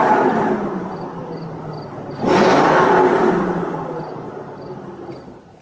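Exhaust note of a 2008 Ford F-250's 6.8-litre Triton V10, with revs falling away, then one quick blip of the throttle about two seconds in, easing back down. Near the end the sound cuts off suddenly.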